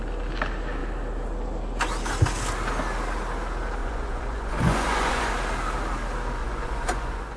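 Mitsubishi Lancer engine idling steadily, with a few light clicks and a brief swell of noise about four and a half seconds in.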